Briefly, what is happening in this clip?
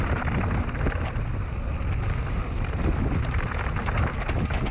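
Mountain bike rolling fast down a loose gravel and dirt trail: a steady rumble of the tyres over dirt and stones, with wind on the microphone and short clatters from the bike over bumps.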